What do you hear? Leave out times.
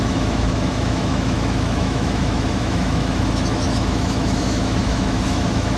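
Steady low mechanical hum, like an engine or motor running.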